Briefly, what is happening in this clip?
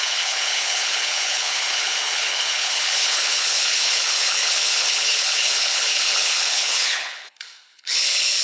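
Cordless drill running the welding table's elevation drive, which turns a reduction gear, chains, sprockets and screw shafts to raise or lower the table. It runs in three long, steady spells with short pauses between them, and a few clicks and knocks fall in the pauses.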